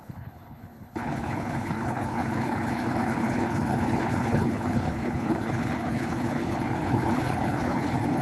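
Diesel passenger train idling at a platform: a steady engine hum with several steady tones, starting suddenly about a second in after a quiet stretch with a few light clicks.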